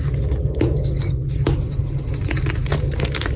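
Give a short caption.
Blocks of dyed gym chalk being crushed and crumbled by hand: irregular crunching with sharp snaps as pieces break, and gritty rubbing of chalk chunks and powder. A steady low hum runs underneath.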